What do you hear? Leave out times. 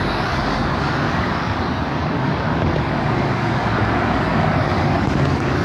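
Road traffic passing: car engines and tyre noise swelling and fading as vehicles go by.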